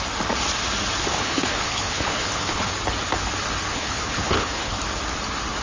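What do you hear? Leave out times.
Fry bread dough frying in hot grease in a cast-iron skillet.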